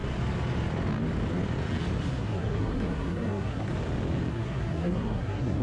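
Dirt bike engines running with a few short revs that rise in pitch, one near the end, over a steady loud rush of noise.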